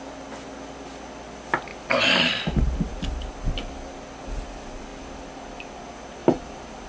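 A small ceramic sake cup set down on a wooden counter, the loudest sound, about two seconds in, followed by sake being poured from a ceramic tokkuri flask into the cup, with a sharp click near the end.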